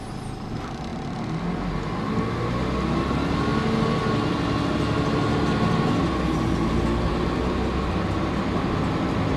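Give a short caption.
Volvo B10L bus's diesel engine with its ZF automatic gearbox, heard from inside the cabin.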